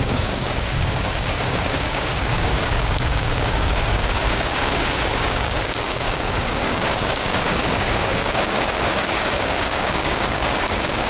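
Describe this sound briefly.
Heavy rain falling steadily during a thunderstorm.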